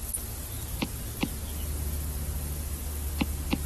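Four faint, sharp clicks of a stylus tapping on a tablet screen while writing, in two pairs about two seconds apart, over a low steady hum.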